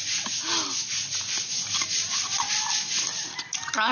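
A person chewing a mouthful of food close to the microphone, a steady run of soft crunches about five a second.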